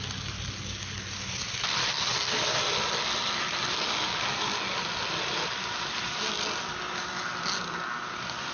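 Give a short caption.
HO-scale model train running on its track, the locomotive's small electric motor giving a low, steady hum.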